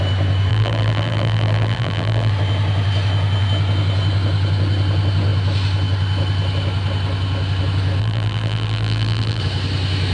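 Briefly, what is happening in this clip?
Diesel passenger train's engine heard from inside the carriage as the train pulls away from a stop.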